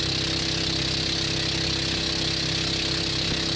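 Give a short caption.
A used 420 cc (13.5 HP) single-cylinder boat engine running steadily on LPG through a converter kit, pushing the boat along.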